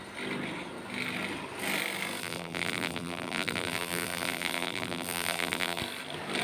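Motor-driven polishing wheel running with a monel ring held against it for the final shine: a steady grinding hiss that swells and eases as the ring is worked against the wheel.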